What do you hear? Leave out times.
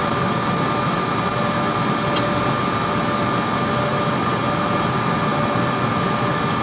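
Laboratory biosafety cabinet blower running.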